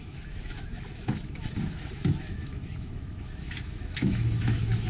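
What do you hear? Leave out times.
Outdoor field sound by a river: wind on the microphone, water and indistinct voices, with a few knocks, changing abruptly several times.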